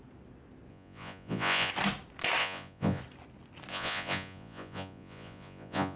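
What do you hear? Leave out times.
Clear slime packed with fishbowl beads being squished and pressed by hand: crackling, popping clicks in quick clusters.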